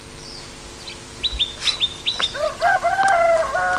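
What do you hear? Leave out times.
Small birds chirping in quick runs of short high chirps.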